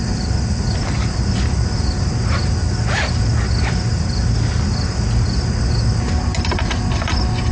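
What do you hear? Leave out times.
Outdoor ambience: insects chirring steadily in high thin tones over a low steady rumble.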